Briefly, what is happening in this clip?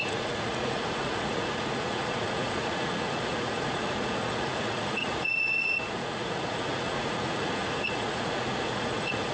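Multimeter continuity beeper sounding as its probes touch a soldered jumper on a repaired connector pad.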